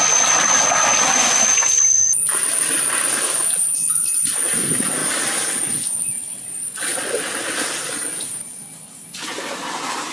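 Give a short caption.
Water gushing from a bucket into a partly filled pool, in a series of short pours joined by abrupt cuts.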